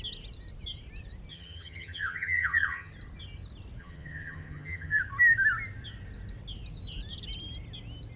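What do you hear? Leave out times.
Several songbirds singing in overlapping phrases of quick repeated chirps, short trills and falling whistles, with brief lulls between bursts.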